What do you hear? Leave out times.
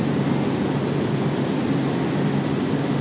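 Steady hum and rushing noise of a Moscow metro 81-760 Oka train standing at the platform with its doors open.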